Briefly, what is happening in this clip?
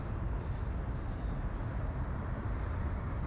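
Steady outdoor city background noise with a deep, even rumble and no single sound standing out.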